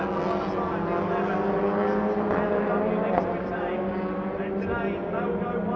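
TCR touring cars' turbocharged four-cylinder engines running at speed on the circuit, a continuous engine drone with a slight rise and fall in pitch.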